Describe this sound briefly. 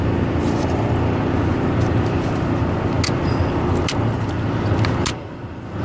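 Steady low background rumble, with four sharp clicks from the plastic ignition switch being handled.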